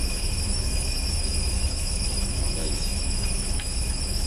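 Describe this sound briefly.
Steady low machinery drone with several constant high-pitched whines over it, the running machinery of a ship.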